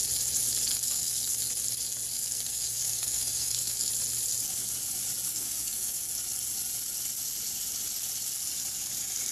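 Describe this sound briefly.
Bacon-wrapped grilled cheese sandwich sizzling in bacon grease in a frying pan.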